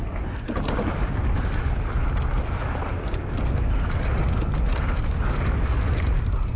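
Mountain bike riding fast down a dirt trail: steady wind rumble on the action camera's microphone, with the tyres on dirt and the bike rattling and clicking over bumps throughout.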